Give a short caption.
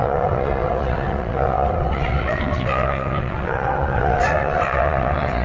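Dogs yipping and whining in a large echoing hall.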